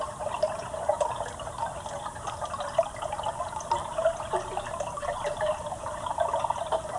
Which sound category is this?
Soundscapes > Other